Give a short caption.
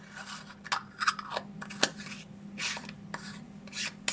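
Nikon Micro-Nikkor lens being turned in the hands.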